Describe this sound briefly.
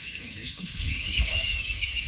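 Fly reel's clicking ratchet drag buzzing in three long spells as a hooked trout is played, its pitch rising and falling with the speed of the spool.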